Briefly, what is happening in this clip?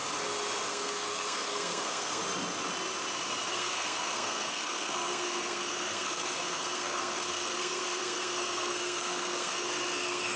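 A motor running steadily: a dense hiss with a high whine that drifts slowly up and down in pitch.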